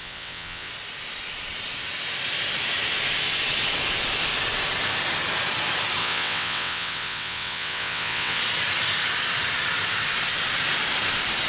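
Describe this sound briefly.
Steam locomotive Taff Vale Railway No. 85, an 1899 0-6-2 tank engine, hissing loudly as steam jets out of its open cylinder drain cocks. The hiss grows steadily louder.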